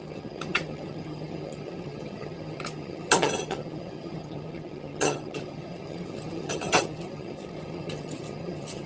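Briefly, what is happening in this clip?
Clinks and clatter of utensils against a stainless steel pot in four short bursts, as ube mixture is scooped from the pot and funnelled into plastic ice candy bags.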